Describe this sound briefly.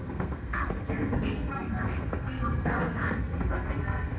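Keio Line electric commuter train running, heard from inside the front carriage as a steady low rumble, with people's voices talking over it.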